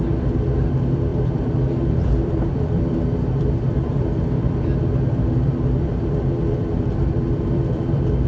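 An ATR 72-600's Pratt & Whitney PW127M turboprop and propeller running at taxi power, heard from inside the cabin. It makes a steady drone with a low rumble and several held humming tones.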